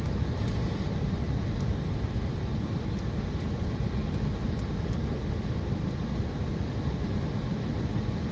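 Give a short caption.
Cabin noise inside an Embraer E175 landing.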